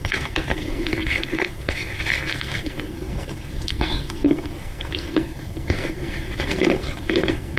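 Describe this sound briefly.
Slate pencil being bitten and chewed: many faint, sharp crunches and crackles, irregular and scattered, picked up close by an earphone microphone held at the mouth.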